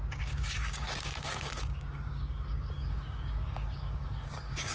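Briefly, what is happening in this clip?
A paper fruit-protection bag around a picked avocado is crinkled and torn open by hand.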